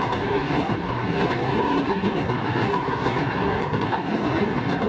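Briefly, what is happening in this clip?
Railroad motorcar running along jointed track, heard from inside its cab: the engine drones steadily while the wheels click irregularly over the rail joints.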